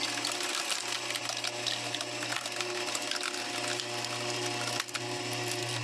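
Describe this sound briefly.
Vertical hydraulic log splitter at work.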